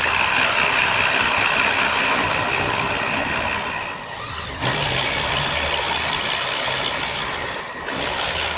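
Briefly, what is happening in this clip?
A metal-cutting machine tool running and cutting a flat into a band saw transmission housing.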